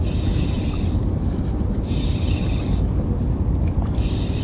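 Spinning reel being wound in to bring up a hooked fish: a high whirr in three spells of about a second each, about a second apart. A steady low rumble runs underneath.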